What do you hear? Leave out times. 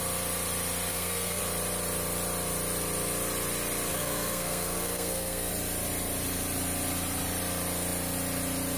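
Industrial motor-and-pump machinery running steadily: a constant hum of several tones with a hiss over it.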